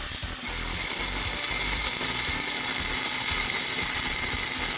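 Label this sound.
welder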